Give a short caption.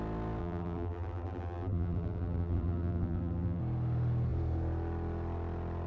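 Honda X-ADV 750's parallel-twin engine through a full Akrapovic exhaust, pulling hard under throttle.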